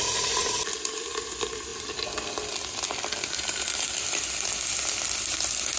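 Pork chops sizzling and spattering in hot oil in a wide round pan over a propane burner. The crackle starts about half a second in and grows busier toward the end.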